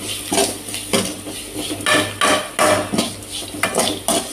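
Flat metal spatula scraping and knocking against a kadai as onion and spice masala is stirred, in irregular strokes with a few sharper clinks about halfway through.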